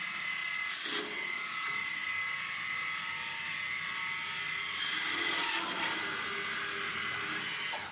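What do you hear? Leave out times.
Automatic wood lathe spinning a square wooden blank and cutting it into a round handle.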